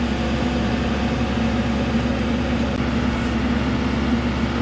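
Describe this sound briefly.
The 55 hp Kukje diesel engine of a TYM T574 tractor running steadily at a set speed while it powers the BY85 backhoe digging muck from a ditch.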